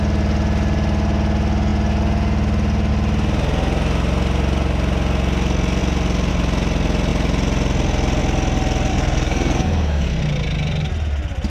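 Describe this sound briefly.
John Deere 317 garden tractor's Kohler KT17 twin-cylinder engine running at idle just after starting on a newly fitted replacement carburetor. Its speed shifts and dips and recovers a few times as the carburetor and throttle are worked. It runs, but not at its best, and still needs fine-tuning.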